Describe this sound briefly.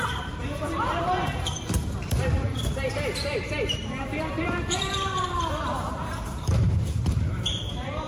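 Dodgeballs smacking off players and the floor of an indoor gym, about five loud hits spread through, with players shouting and calling out between them.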